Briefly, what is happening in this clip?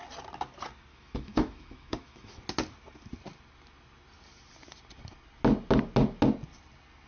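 Trading cards and packs handled on a table: scattered light taps and a soft rustle.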